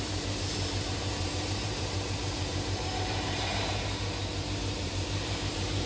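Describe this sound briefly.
Panel saw and dust extraction running, a steady machine noise with a constant low hum and no sharp knocks. Cut pieces of board pile up on the table, so the saw is cutting during this time.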